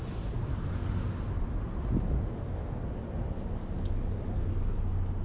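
Outdoor ambience: a steady low rumble, with a brief hiss over the first second and a half.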